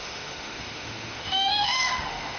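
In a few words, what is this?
crane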